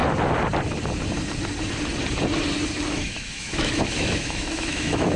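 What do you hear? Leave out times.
Mountain bike rolling fast down a dirt trail: tyres on dirt and wind buffeting the camera microphone, with many short knocks and rattles from the bike over bumps.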